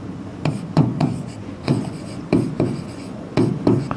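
Chalk writing on a blackboard: quiet, short sharp taps and scratches, about two a second, as figures are chalked on the board.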